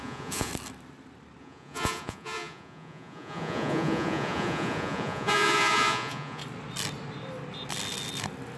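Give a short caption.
Road traffic in the background with a vehicle horn.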